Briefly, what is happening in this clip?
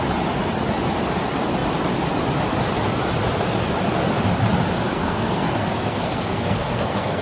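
Rushing mountain stream tumbling over rocks and small rapids, a steady loud rush of water.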